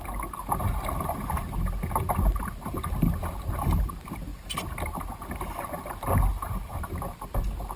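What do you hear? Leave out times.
Water splashing and slapping along the hull of a Malibu Extreme sit-on-top kayak as a hooked tarpon tows it, with wind buffeting the microphone.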